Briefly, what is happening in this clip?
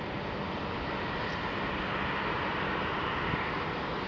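Jet airliner engines running.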